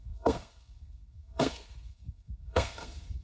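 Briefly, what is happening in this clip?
Chopping wood with a blade.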